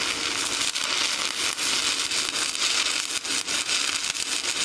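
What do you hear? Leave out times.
Stick welding arc from an HTP Inverarc 160 Plus inverter welder laying a one-inch tack on a high-strength steel splitting wedge.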